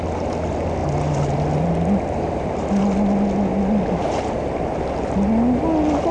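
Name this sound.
dam spillway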